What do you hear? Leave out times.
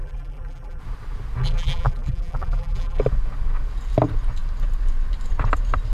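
Leaves and branches brushing and rustling against a helmet-mounted camera, with scattered clicks and scrapes of hands, shoes and climbing gear on rock, over a low rumble on the microphone.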